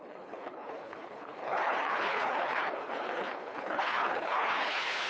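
Wind buffeting the camera microphone during a parachute canopy descent, a steady rush that surges into louder gusts about one and a half seconds in and drops away right at the end.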